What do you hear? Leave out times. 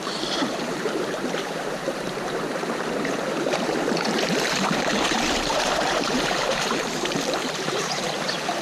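Shallow river water running steadily over gravel.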